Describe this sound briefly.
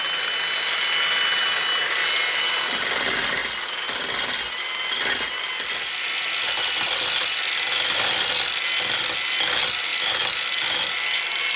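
Slow-speed grinder with a diamond wheel grinding concrete, running with a steady high whine.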